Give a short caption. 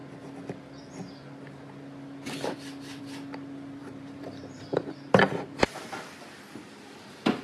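Pieces of wood knocking and clattering on a wooden workbench as they are picked up and set down, in scattered sharp knocks.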